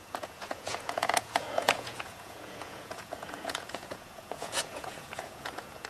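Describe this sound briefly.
Scattered light clicks, taps and rustles of PVC parts being handled, the bolted plastic head plate being set onto the PVC pipe cylinder of a homemade oscillating engine.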